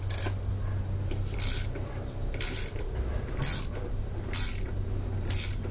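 Hand ratchet wrench clicking in repeated strokes, about one stroke a second, as it turns the nut on a coilover damper's shaft while the shaft is held still with an Allen key.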